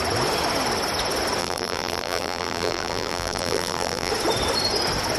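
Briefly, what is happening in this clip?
Natural forest ambience: a steady high insect trill over an even background hiss, with a few faint short chirps.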